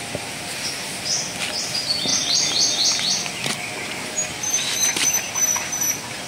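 A bird calling: a quick run of about eight short high notes, then a thin high whistle held for a second or two. A few sharp clicks come with it, the loudest about four and a half seconds in.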